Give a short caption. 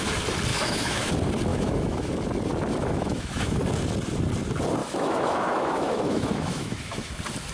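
Wind buffeting the microphone and water rushing along the hulls of a Hobie Tiger catamaran sailing fast in strong wind.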